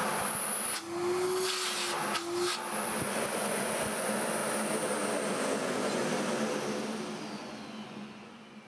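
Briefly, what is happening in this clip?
Bosch Perfecta 83 bagged cylinder vacuum cleaner running.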